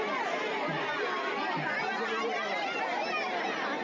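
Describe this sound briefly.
A large outdoor crowd: many voices talking and calling out at once in a steady, dense hubbub.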